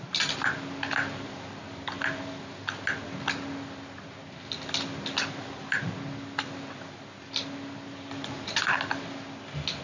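Scattered clicks of a computer mouse and keyboard, some single and some in quick clusters, over a faint steady low hum.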